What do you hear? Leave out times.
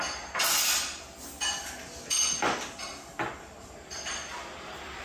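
Saddle and seatpost of a titanium mountain bike being handled and slid.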